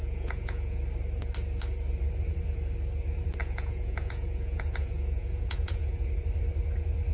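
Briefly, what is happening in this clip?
Buttons on the keypad of an ANCEL FX3000 handheld scan tool clicking now and then, a dozen or so presses, several in quick pairs, over a steady low hum.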